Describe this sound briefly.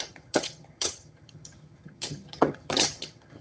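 Mahjong tiles clacking on the table as they are played: a dozen or more sharp, irregularly spaced clicks, some of them loud.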